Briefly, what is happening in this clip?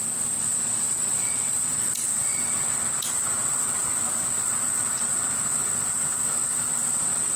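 Steady, high-pitched trilling of crickets, with a handful of sharp clicks scattered through it.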